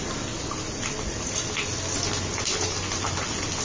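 Besan sev (omapodi) frying in hot oil in a kadai: a steady sizzle and bubbling, with a few sharp clicks as the steel ladle turns the batch. The oil is still bubbling, the sign that the sev is not yet done.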